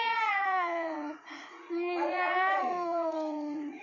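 A baby's voice in two long drawn-out wailing calls, the first about a second long and the second nearly two seconds, each sliding in pitch.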